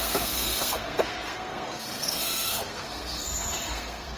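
Handheld cordless power screwdriver running in two short bursts: one lasting about a second at the start, a briefer one about halfway through. A sharp click just after the first, with mechanical clatter from the car-body assembly line throughout.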